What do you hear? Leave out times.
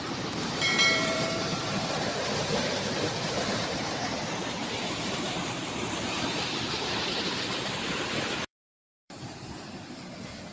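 Water rushing through a concrete irrigation canal, a very strong, turbulent flow of white water heard as a steady rush.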